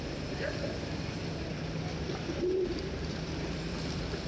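Railway station platform ambience: a steady low hum under a wash of noise, with a few brief snatches of voices, the loudest about two and a half seconds in.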